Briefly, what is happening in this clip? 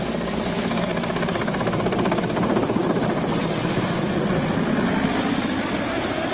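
Large military transport helicopter flying low: steady rotor and turbine engine noise, with wind buffeting the microphone.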